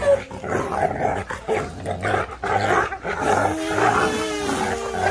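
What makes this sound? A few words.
dog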